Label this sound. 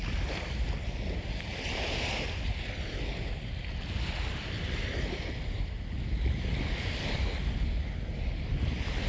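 waves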